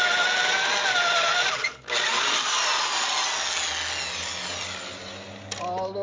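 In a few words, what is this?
electric drill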